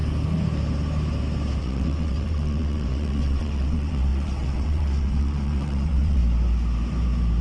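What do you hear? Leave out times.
Steady engine drone and low rumble of a vehicle driving on a rough dirt road, heard from inside the cab.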